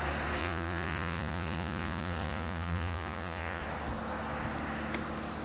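Steady low engine drone with a hiss underneath, holding level throughout, with a few faint ticks.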